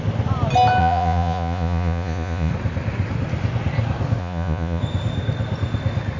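Steady low rumble of a nearby motorbike or tuk-tuk engine idling. About a second in, a short horn-like pitched tone lasts about a second, and a thin high steady tone sounds for about a second and a half near the end.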